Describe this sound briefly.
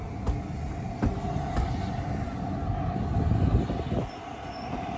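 Railway passenger coach rolling slowly over jointed track: a steady rumble with wheels clicking over rail joints and brief squeals from the wheels, heard from an open coach window.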